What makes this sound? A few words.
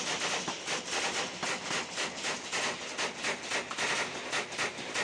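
machine gun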